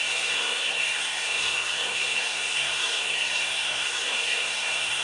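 Revlon hot-air blow-dry brush running steadily, blowing air with a constant hiss and a faint steady whine.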